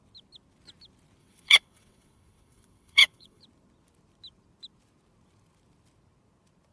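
Newly hatched chicks giving short, high peeps that drop in pitch, mostly in pairs. Two sharp, loud clicks come about one and a half seconds in and again a second and a half later.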